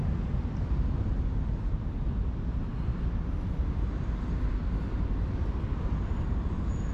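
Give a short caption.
Steady road-traffic rumble from passing vehicles.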